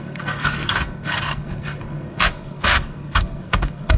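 Asphalt shingles scraping and rustling as a Starlink roof-mount flashing plate is slid in under them and pressed down, followed by several sharp snaps or knocks in the second half.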